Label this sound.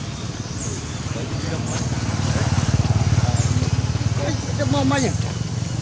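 background rumble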